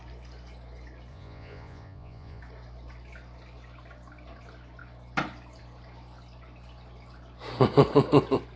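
Aquarium water trickling over a steady low hum, with one sharp knock a little over halfway through and a brief burst of rapid laughter near the end.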